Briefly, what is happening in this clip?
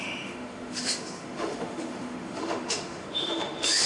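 Metal spatula scraping and knocking against an iron kadhai as grated cashew is stirred in it. A few scattered knocks come first.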